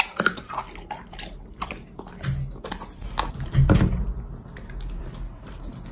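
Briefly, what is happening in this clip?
Dog eating raw beef and beef trachea from a plate: repeated wet chomping and crunching bites.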